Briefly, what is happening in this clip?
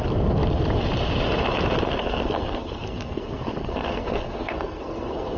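Mountain bike rolling fast downhill on a dirt road: wind rushing over the microphone and tyres rumbling on the loose surface, with a few sharp knocks and rattles from the bike.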